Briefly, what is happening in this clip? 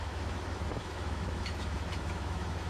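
Drilling rig machinery running with a steady low drone, broken by a few sharp metal clanks as the rig tongs are swung and latched onto the drill pipe.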